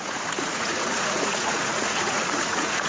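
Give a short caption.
Fountain water spilling in many thin streams and drips from the rim of a basin onto the water below, a steady splashing and trickling.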